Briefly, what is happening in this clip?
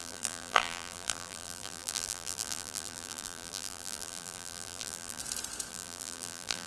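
Wildfire burning through leaf litter and brush on a forest floor: a steady hiss with scattered sharp crackles and pops.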